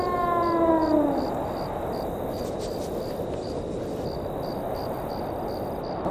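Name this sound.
wolf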